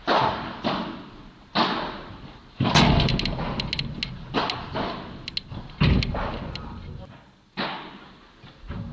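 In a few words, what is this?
padel ball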